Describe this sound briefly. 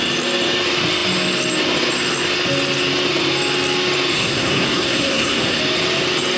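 Electric hand mixer running steadily as its beaters whip egg whites and sugar into stiff meringue.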